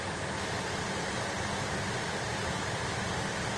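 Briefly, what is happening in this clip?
Steady rushing background noise, even and unbroken, with faint high-pitched bird notes a few times.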